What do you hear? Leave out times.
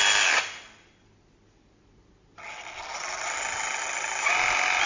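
DeWalt DCS382 20V brushless cordless reciprocating saw free-running with no blade fitted. Its variable-speed trigger is squeezed further in steps, so the motor whine climbs in pitch and gets louder.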